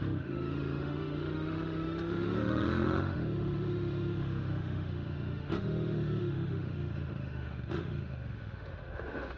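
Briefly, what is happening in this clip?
Triumph Street Scrambler's parallel-twin engine exhausting through baffled Zard straight-through slip-on pipes on stock headers, accelerating through the gears: pitch rises in several pulls, each broken by a drop at an upshift.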